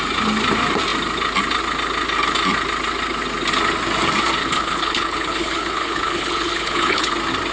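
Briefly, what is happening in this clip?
Suzuki Jimny's engine running at low revs as the 4x4 crawls over rocks, with a few sharp knocks from the wheels and stones.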